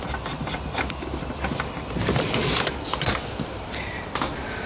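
Scattered light clicks and knocks of a hand working a loosened plastic retaining nut and trim inside a car's rear compartment, with a brief cluster of sharper clicks about halfway through.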